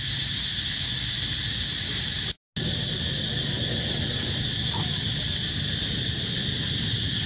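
Loud, steady chorus of insects, high and even, that cuts out for a moment about two and a half seconds in.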